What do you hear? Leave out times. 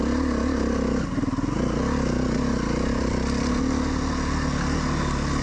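KTM 350 XCF four-stroke single-cylinder dirt bike engine running under the rider, its pitch rising and falling with the throttle as it is ridden along a rough dirt trail.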